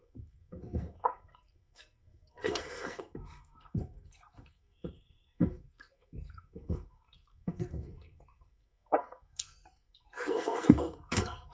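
Fingers mashing and mixing soft, wet fena bhat (rice with its starchy cooking water) on a steel plate: irregular wet squelches and light clicks against the metal, with a few louder wet bursts about two and a half seconds in and near the end, and chewing between.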